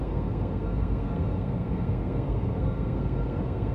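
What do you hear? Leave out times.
Steady cabin noise of an Airbus A320-family jet airliner in flight, heard from inside the cabin: an even roar of engines and rushing air with a thin steady whine above it.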